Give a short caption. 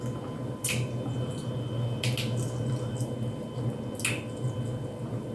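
Close-miked eating of a seafood boil.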